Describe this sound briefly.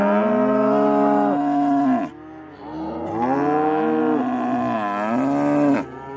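A cow mooing.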